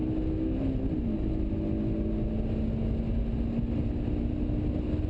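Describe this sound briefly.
Interior sound of a 2004 Honda S2000's 2.2-litre inline-four engine at speed on a track lap, its pitch climbing and dropping repeatedly as the driver works through the gears and brakes for corners, over a steady haze of tyre and wind noise inside the cabin.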